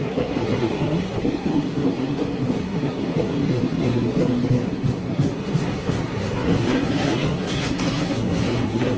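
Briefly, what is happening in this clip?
Container freight train rolling past, its wagon wheels clattering over the rail joints.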